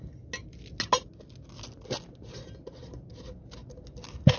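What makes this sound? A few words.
revolver shells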